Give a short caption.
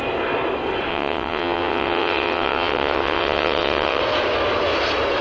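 Boeing 777-300ER jet engines whining loudly as the airliner passes close on its landing.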